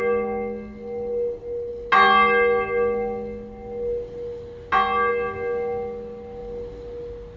Rixensart, Belgique - Genval bells
Manual ringing of the two bells of the Genval church. These bells are poor quality and one is cracked.
Rixensart, Belgium, 14 August 2010